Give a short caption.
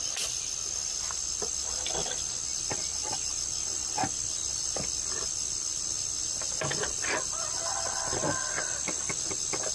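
Steady high chirring of crickets, with sharp knocks now and then and a rooster crowing a few times.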